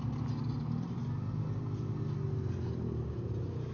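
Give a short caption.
Vehicles passing close on a street: a pickup truck's engine and tyres going by, its engine note falling slightly as it pulls away.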